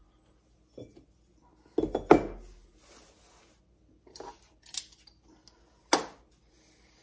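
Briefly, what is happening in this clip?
Steel axe heads being picked up and set down one at a time on a workbench: about a dozen separate, unevenly spaced clunks and clinks of metal.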